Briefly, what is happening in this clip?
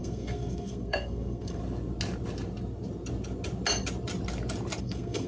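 Hand-operated metal flour sifter worked over a bowl of batter: runs of fast, light clicking from its mechanism, broken by short pauses, with a few sharper single clicks.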